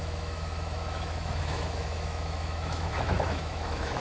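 Mack LEU garbage truck's engine running steadily while the Labrie Automizer's automated arm lifts and tips a wheeled cart into the hopper, with a knock a little over three seconds in.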